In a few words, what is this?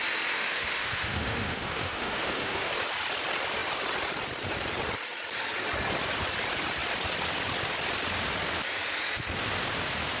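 angle grinder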